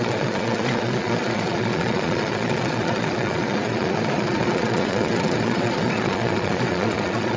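Metal lathe running with its chuck spinning a steel shaft workpiece: a steady mechanical drone of motor and gearing that holds even throughout.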